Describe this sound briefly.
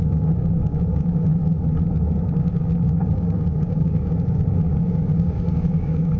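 Steady low rumble of wind buffeting a bike-mounted camera's microphone while riding, with road traffic running alongside.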